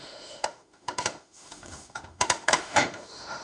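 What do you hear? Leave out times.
A plastic toy dollhouse door and toy figures being handled: a run of irregular clicks and knocks, some sharp, loud enough to draw the remark "Why is this door so loud?"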